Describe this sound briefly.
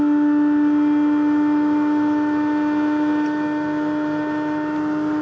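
The An-2's nine-cylinder Shvetsov ASh-62 radial engine running, heard from inside the cockpit as a loud, steady droning hum whose pitch creeps up slightly.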